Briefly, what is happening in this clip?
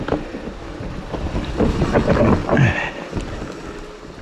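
Mountain bike running downhill over a rough, rocky trail: tyres rolling and crunching, with constant knocks and rattles from the bike, over a low rumble.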